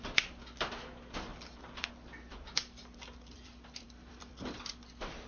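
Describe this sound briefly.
Steel pliers clicking and scraping against a bench vise and small metal parts as copper wire is worked off a powdered-iron choke core.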